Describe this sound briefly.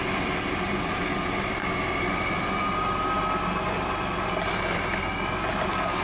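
A big off-road vehicle running as its large mud-terrain tyre rolls and turns on concrete.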